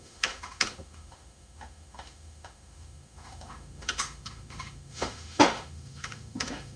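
Typing on a computer keyboard: scattered key clicks at an irregular pace, the loudest a little after five seconds in, over a faint low hum.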